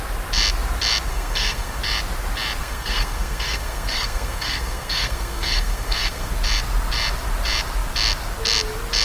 Berneray - Berneray night. Corncrakes & seals
A late summer night on Berneray, Outer Hebrides. Corncrakes and seals in the distance. Stereo recording made on DPA 4060's.